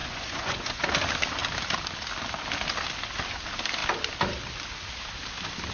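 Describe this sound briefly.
Heavy rain falling, a steady patter of many drops.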